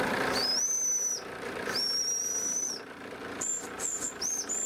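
Small steam whistle on a live steam model locomotive blowing: two high-pitched toots of just under a second each, then several shorter, slightly higher toots. A steady rushing noise underneath drops away about one and a half seconds in.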